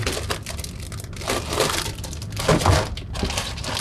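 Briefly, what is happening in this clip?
Clear plastic bags crinkling as bagged plastic model-kit sprues are lifted out of the cardboard box and handled, with occasional light knocks of the sprues against the box and each other.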